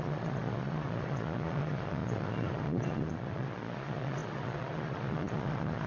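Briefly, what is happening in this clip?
Diesel locomotives of a three-unit light-engine move running with a steady low drone as they approach.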